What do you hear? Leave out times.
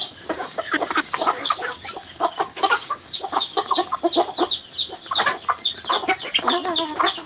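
A flock of chickens pecking at feed: a constant stream of high, falling peeps with short clucks and calls in between, and sharp taps of beaks on the ground.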